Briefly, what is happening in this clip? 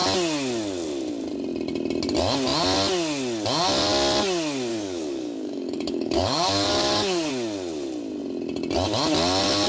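Freshly ported Echo CS-4910 two-stroke chainsaw revved up and down a dozen or so times.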